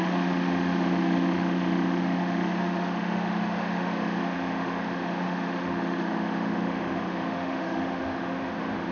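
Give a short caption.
Engines of the catamaran marine environment vessel Hakuryu running as it passes close and moves away.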